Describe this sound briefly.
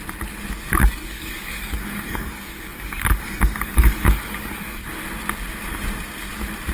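Mountain bike ridden along a leaf-covered forest singletrack: a steady rush of tyres and wind, broken by frequent knocks and rattles as the bike jolts over bumps, several in quick clusters.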